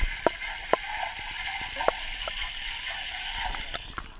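Underwater sound picked up by a GoPro in its waterproof housing: a muffled rush of water with irregular sharp clicks and knocks.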